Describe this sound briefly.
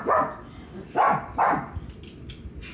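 Pug barking in sharp bursts.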